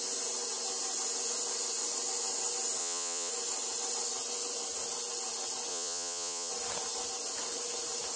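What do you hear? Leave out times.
Electric stand mixer running steadily on low speed, its dough hook turning through a wet mix of oats, milk and butter: an even motor hum with a hiss over it.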